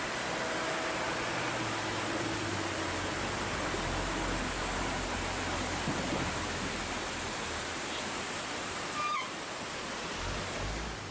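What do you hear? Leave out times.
Waterfall rushing down a rocky gorge.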